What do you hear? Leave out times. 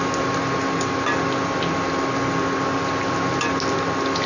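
Hot oil sizzling steadily as battered pieces deep-fry in a pan, with a steady electrical hum underneath from the induction cooktop.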